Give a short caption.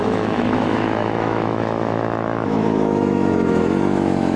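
Sportbike engines at high revs on a race track, the pitch climbing through each gear and dropping sharply at the shifts as the bikes pass, one run after another.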